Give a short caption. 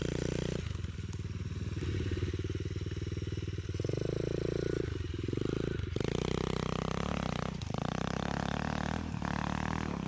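Small dirt bike engine revving under load as it climbs a steep path, its pitch rising and falling, with the throttle repeatedly closed for a moment and reopened.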